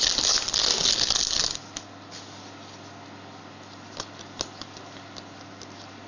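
Plastic wrapper of a Prizm football trading-card pack crinkling as it is torn open, for about the first two seconds. After that it is quiet, with a low steady hum and a few faint clicks of cards being handled.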